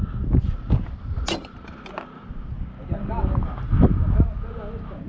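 Walking footsteps and thumps from a body-worn camera on a construction site, with a sharp metallic clink about a second in and smaller clicks after it, over a faint steady high whine.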